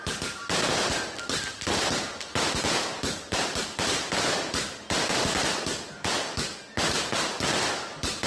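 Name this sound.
fireworks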